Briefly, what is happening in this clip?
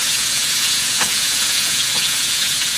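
Seasoned salmon fillets sizzling loudly in hot olive oil in a nonstick frying pan.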